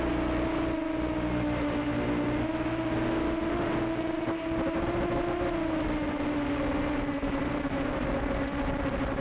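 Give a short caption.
Model aircraft motor: a low rumble.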